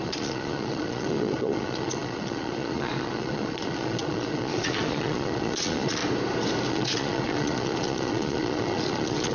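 Small clear plastic parts bags crinkling and light clicks of small parts being handled on a steel workbench, over a steady background hum. The crinkles and clicks come scattered, most of them around the middle.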